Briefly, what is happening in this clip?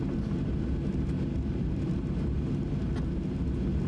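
Steady low cabin rumble inside a Boeing 737-800 taxiing, its CFM56 jet engines at taxi power, with a faint steady whine above the rumble.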